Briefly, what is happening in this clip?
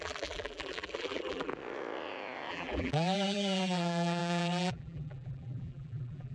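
Tree trunk cracking and splintering in a rapid run of sharp cracks as the felled tree tips over on its chainsaw-cut hinge.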